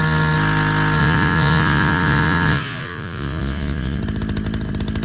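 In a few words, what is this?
brush cutter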